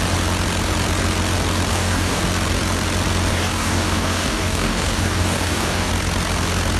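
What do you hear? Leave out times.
Internal combustion engine running steadily, driving hot exhaust and vacuum-drawn air through the thunderstorm-generator ducting. It is a low steady drone under a constant hiss, with no change in speed.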